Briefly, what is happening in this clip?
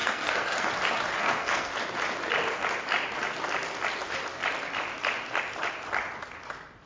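Audience clapping.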